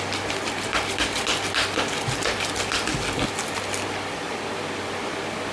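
Metal spoon clicking and scraping against a bowl while mixing mashed potato salad with mayonnaise: a run of sharp clicks, about four a second, starting about half a second in and stopping near the middle.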